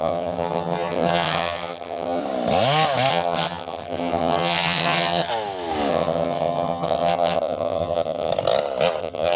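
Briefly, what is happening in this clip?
Chainsaw cutting through sengon laut logs.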